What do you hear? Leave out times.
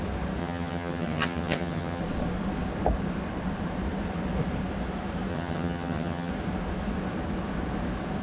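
Ventilation fans in a camper trailer running at full power: a steady whirring rush with a low hum, broken by a few faint clicks.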